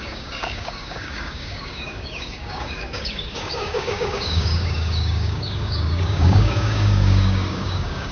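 A motor vehicle's engine running low and steady, coming in about halfway through and loudest shortly after, over quiet street ambience with a few small clicks and faint high chirps.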